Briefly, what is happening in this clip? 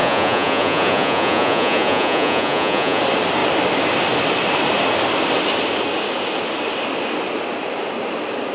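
Wind gusting through the trees and over the microphone: a loud, steady rushing that swells, eases and swells again.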